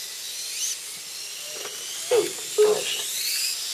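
Electric motors of 1/8-scale RC motorcycles whining as the bikes race, the high pitch rising and falling as they accelerate and slow. Two short, louder sounds come a little past halfway.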